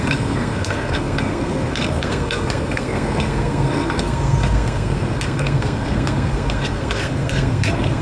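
Cashews roasting in ghee in a pan, giving scattered small clicks and crackles at an uneven pace.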